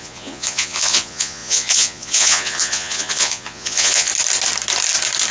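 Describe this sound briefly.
Clear plastic candy bag crinkling and crackling in several spells as it is cut open with a carving knife and pulled apart.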